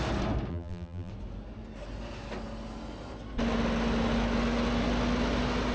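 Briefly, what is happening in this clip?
Potato harvester's discharge elevator running with a continuous mechanical rattle as it unloads potatoes into a tandem tipping trailer.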